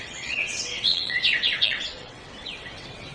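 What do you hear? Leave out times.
Woodland birdsong: several birds singing in overlapping short phrases.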